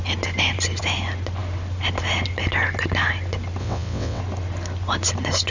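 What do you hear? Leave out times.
Whispered speech: a story read aloud in a whisper, in short phrases with small mouth clicks, over a steady low hum.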